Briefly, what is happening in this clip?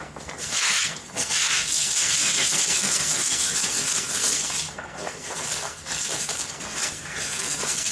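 Stiff broom scrubbing a wet concrete floor in rapid back-and-forth strokes, in two long spells. Before it, a hose sprays a faint hiss of water onto the floor.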